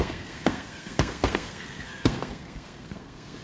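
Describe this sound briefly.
Fireworks display: a continuous rapid run of bangs and crackling from aerial shells bursting, with three whistles that fall in pitch.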